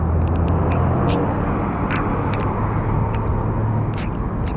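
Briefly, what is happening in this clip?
Heavy rain on a wet street.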